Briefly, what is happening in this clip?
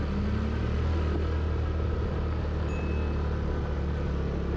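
Motorcycle engine running steadily while riding, with wind and road noise.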